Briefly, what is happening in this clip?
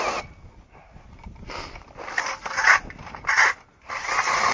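Hand ice auger boring a hole through lake ice, a steady grinding scrape.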